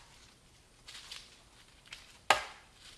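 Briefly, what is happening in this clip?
Snap-fit clips of an HP Chromebook x360's plastic bottom cover popping loose as the cover is pried off: a series of sharp plastic snaps and clicks at irregular intervals.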